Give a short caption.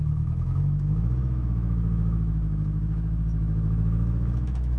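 An old SUV's engine running under load and being revved up and down, heard from inside the vehicle's rear cargo area, with a few sharp knocks and clatter. It is straining to move a dead car that has no working rear axle.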